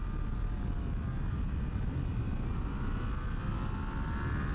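Motorcycle engine under way, with its pitch dropping and then climbing again as it accelerates, over heavy wind rumble on the helmet microphone. The bike is freshly serviced and now allowed to rev higher, and it sounds much better.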